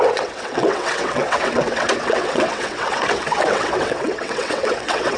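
Stream of water from a garden hose pouring into a metal tub with a dog standing in it: steady trickling and splashing with irregular sloshing.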